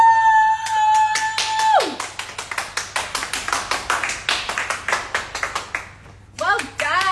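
A woman's voice holds a long, drawn-out high note for nearly three seconds, then she claps her hands quickly for about four seconds.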